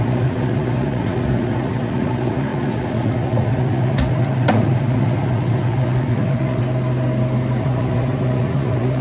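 Harvest Right freeze dryer running in its freezing stage, its refrigeration compressor giving a steady low hum. Two sharp clicks come about halfway through.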